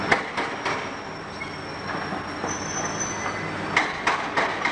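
City street traffic with trolleybuses: a steady rumble with a thin high whine over it, a few sharp clicks in the first second, and from about four seconds in a regular run of clicks, about three a second.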